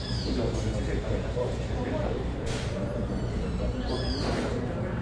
Cra., Sabaneta, Antioquia, Colombia - Café Zendaya Studio
Café Zendaya Studio en la parte de afuera, en un día nublado.
Sonido tónico: Conversaciones, pájaros.
Señal sonora: Batidoras, licuadoras, tazas.
Se grabó con una zoom H6, con micrófono XY.
Tatiana Flórez Ríos - Tatiana Martínez Ospino - Vanessa Zapata Zapata